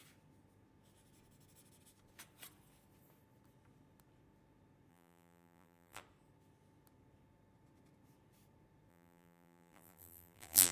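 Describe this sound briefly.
Pencil scribbling hatching lines across a pine board to mark the waste to be cut out, with a few light clicks.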